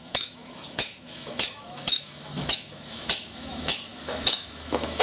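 Hammer blows on the end of a motorcycle crankshaft, driving the flywheel half onto the shaft during crankshaft assembly: about ten steady strikes, roughly two a second, each with a short metallic ring.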